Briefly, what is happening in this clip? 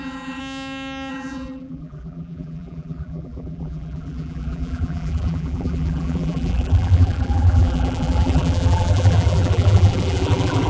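TasRail DQ-class diesel locomotive 2008 leading a coal train, its engine running and growing louder as it approaches.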